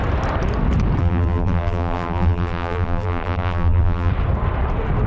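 Canadair CT-114 Tutor jets' single turbojet engines running loud and steady, a deep rush with a crackle through it.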